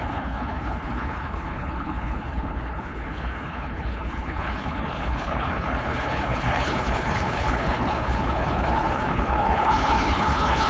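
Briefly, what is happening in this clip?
Union Pacific freight train with diesel locomotives approaching: a steady rumble growing gradually louder.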